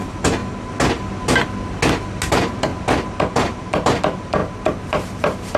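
Heavy Chinese cleaver chopping marinated goose on a thick wooden chopping block: sharp chops about two a second at first, quickening to about four a second after a couple of seconds as the piece is sliced.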